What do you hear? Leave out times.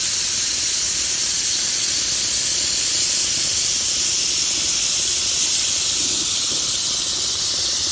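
LUSH April Showers bath bomb fizzing in bathwater: a steady soft hiss.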